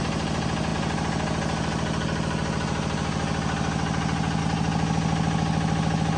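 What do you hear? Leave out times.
Water-well drilling rig's engine and hydraulic drive running steadily under load.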